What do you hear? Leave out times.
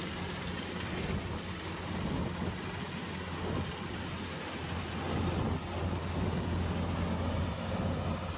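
Kubota DC-105X combine harvester's diesel engine running steadily, a deep even hum under a broad mechanical rush of machinery noise.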